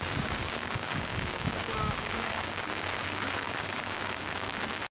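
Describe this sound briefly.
Heavy rain falling steadily on a wet road.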